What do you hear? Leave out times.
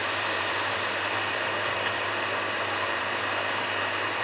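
Hotpoint Aquarius+ WMF740 front-loading washing machine running its final high-speed spin, a loud steady whirr over a low hum.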